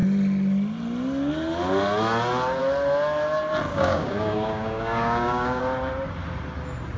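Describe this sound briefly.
Several sports cars, one after another. First a Lamborghini Aventador Roadster's V12 is revved up and down a few times.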